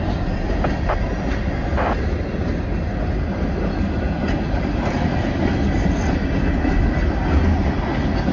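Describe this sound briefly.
Freight cars (covered hoppers, a flatcar and a gondola) rolling past close by: a steady rumble and clatter of steel wheels on rail, with a few short squeals.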